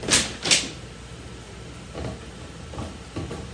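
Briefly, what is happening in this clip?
Paper instruction sheets rustling as they are handled, in several short bursts.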